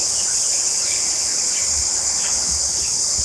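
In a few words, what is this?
insects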